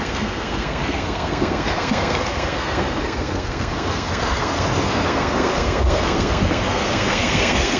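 Steady rushing outdoor background noise that grows slightly louder, with a single low thump about six seconds in.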